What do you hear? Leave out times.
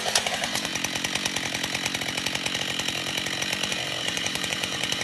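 Two-stroke chainsaw cutting into the base of a lime tree trunk. The engine revs hard in bursts, its pitch rising and falling.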